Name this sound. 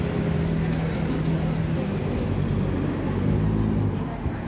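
traffic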